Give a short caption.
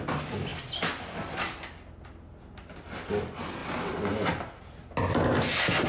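A cardboard shipping box being handled and opened.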